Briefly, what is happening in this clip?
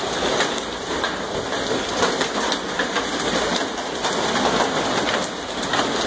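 Hailstorm with heavy rain: a dense, steady clatter of hailstones and rain striking the roof, windows and ground, made of countless small impacts.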